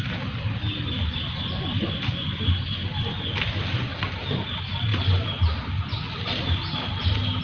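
Rural outdoor ambience: a steady high chirring with short chirps repeating over it in the second half, above a low steady rumble.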